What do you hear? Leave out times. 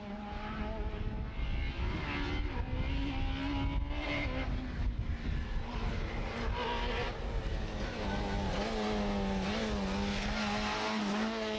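Rally cars driven hard on a tarmac special stage, one car after another: engines revving high, the note rising and dropping with gear changes and throttle lifts.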